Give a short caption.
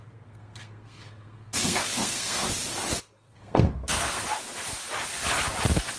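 Hand block-sanding of body filler on a car door: a run of short, irregular sanding strokes.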